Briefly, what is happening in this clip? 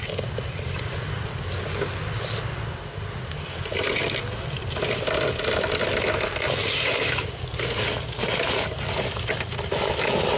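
Scale RC crawler truck, a Tamiya CR-01 Unimog, working through a rocky rut on a dirt trail: its tyres crunch and scrape over gravel, dirt and dry leaves in irregular crackling bursts.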